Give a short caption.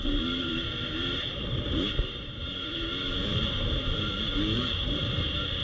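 Dirt bike engine revving up and down while it is ridden on a motocross track.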